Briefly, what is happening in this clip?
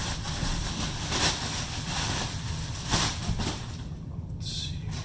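Clear plastic packaging bag rustling and crinkling as it is pulled off and crumpled, in irregular handling noise with a few louder crackles.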